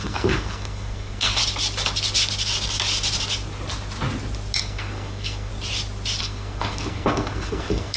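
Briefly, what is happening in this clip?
Bristle brush loaded with oil paint rubbing and scratching across brown paper in faint, irregular strokes, with a few light taps.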